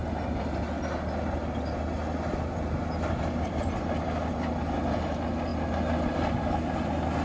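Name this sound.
diesel engine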